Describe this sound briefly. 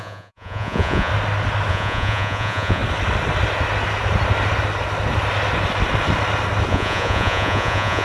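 Agco Allis 9785 tractor's diesel engine running steadily under load as it pulls a 16-row corn planter, with a constant low hum.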